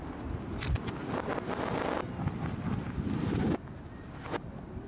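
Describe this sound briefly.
Aerial firework shells played backwards.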